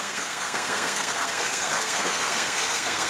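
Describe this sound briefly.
Heavy rain falling steadily, a dense even hiss of drops hitting wet ground and puddles.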